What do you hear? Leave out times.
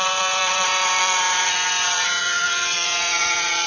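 Air hammer driving a copper ground rod through a socket fitted over its top, hammering with a steady high buzz.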